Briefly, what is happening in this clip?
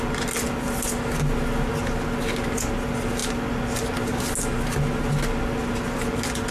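Trading cards handled and shuffled: many faint, sharp clicks and snips of card stock, with a few soft thumps, over a steady low electrical hum.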